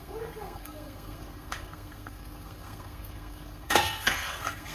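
Pakoras deep-frying in hot oil in a steel wok, bubbling steadily. About four seconds in, a metal slotted spoon clatters loudly against the pan twice.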